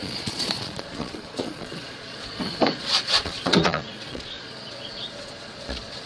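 A wooden gate and its latch hardware knocking and rattling as they are handled, with a cluster of sharp clatters about two and a half to three and a half seconds in.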